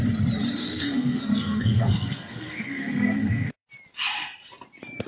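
Birds chirping in short, high calls over a low background rumble, cutting off abruptly about three and a half seconds in.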